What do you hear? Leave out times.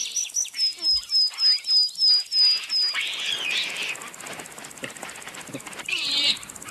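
High-pitched wildlife calls and chirping.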